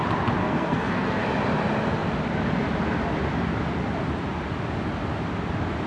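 Diesel locomotive hauling a passenger train slowly past, a steady rumble.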